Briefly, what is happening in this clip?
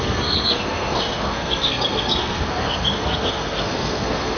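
Dawn chorus of songbirds, led by Eurasian wren and European robin.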